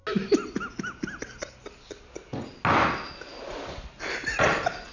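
A man laughing: a few faint pitched giggles, then a sudden loud burst of breathy laughter about three seconds in, and a weaker one about a second later.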